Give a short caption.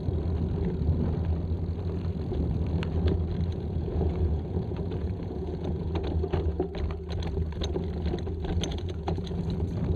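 Mountain bike ridden fast down a dirt forest singletrack: a steady low rumble of tyres and air, with the frame and chain clattering over bumps.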